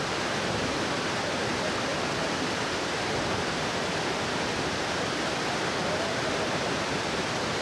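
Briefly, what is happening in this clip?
A waterfall's loud, steady rush of falling water, even and unbroken.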